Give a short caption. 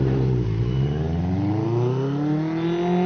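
Benelli TNT 600i inline-four superbike with a Scorpion exhaust being ridden hard: the engine revs up repeatedly with rising pitch and drops at each gear change.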